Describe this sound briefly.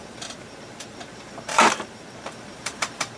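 Sharp clicks and taps from handling the hard plastic tub and dish.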